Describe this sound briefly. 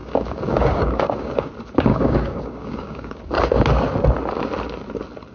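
Hands crushing blocks of reformed gym chalk into a tub of loose chalk powder. It is a continuous run of irregular crunching and crumbling.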